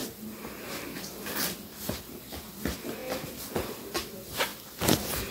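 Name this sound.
handling noise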